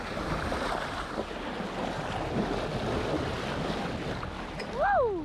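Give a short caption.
Sea water rushing and splashing along the bow of a Swanson 36 sailing yacht under way, with wind buffeting the microphone.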